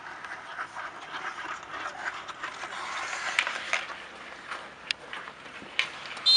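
Bandy game on outdoor ice: skates scraping and sticks knocking the ball in a run of sharp cracks, then a short, loud, shrill referee's whistle blast near the end, signalling a stop in play for a free stroke.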